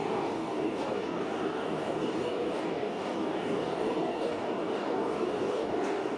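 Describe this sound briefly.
R160 subway train pulling out of a station and accelerating.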